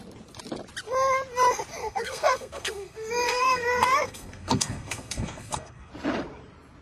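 A toddler's voice in two long, drawn-out whining cries, the first about a second in and the second near the middle, among short knocks and clicks.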